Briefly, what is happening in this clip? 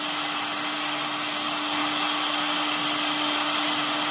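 CNC router spindle running with its bit engraving a wood board: a steady hum under a rushing cutting noise that grows louder in places.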